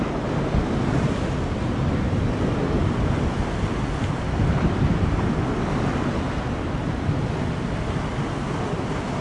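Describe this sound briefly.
Wind rushing across the microphone over choppy river water lapping and breaking on shoreline rocks, with a few brief louder bumps from gusts.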